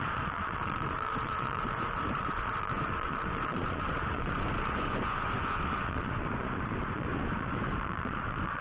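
Steady running noise of a road vehicle on the move: engine, tyre and wind noise that holds even throughout.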